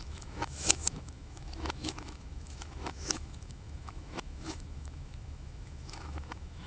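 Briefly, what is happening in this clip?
Clear slime marbled with blue slime being squished and pressed flat by hand, giving irregular sticky pops and crackles of varying loudness over a faint low hum.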